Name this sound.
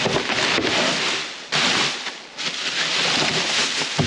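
plastic wrapping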